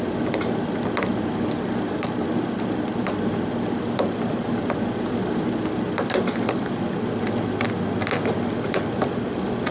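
Light, irregular metallic clicks of a lock pick working the pin stacks of a pin-tumbler knob cylinder held under a tension wrench, as pins are lifted and set one by one, with a brief rustle of handling near the end.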